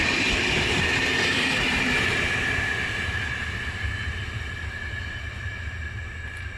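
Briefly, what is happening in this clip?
Locomotive-hauled passenger train approaching, sounding two short horn blasts.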